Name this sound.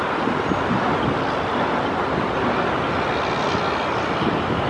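road traffic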